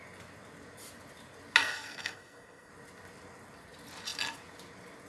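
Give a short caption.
A spoon stirring gravy and knocking against an earthenware clay pot.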